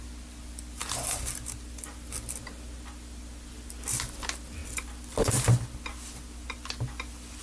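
Light handling noises: faint taps and rustles as fingers work the tablet, with one louder crinkling rustle about five seconds in, over a faint steady hum.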